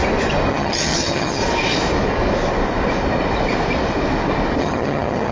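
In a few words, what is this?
train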